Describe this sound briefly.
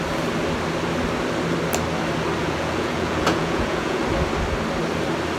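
A fan's steady hum.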